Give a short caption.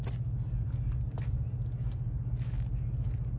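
Steady low rumble throughout.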